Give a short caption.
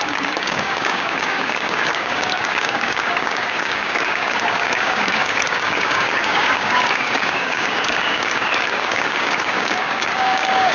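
Large concert audience applauding steadily, with a few shouted voices from the crowd rising above the clapping now and then.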